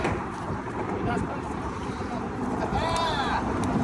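Wind buffeting the microphone in a low, fluctuating rumble, with a short voiced exclamation that rises and falls in pitch about three seconds in.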